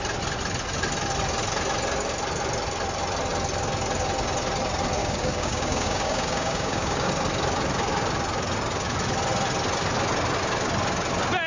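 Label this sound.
fire engine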